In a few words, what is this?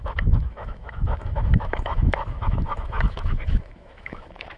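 dog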